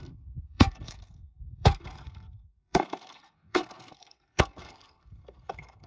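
A metal bar striking an old plastic headlight assembly, about seven sharp blows roughly a second apart, each a cracking knock with a short ring, as the housing and lens are broken apart.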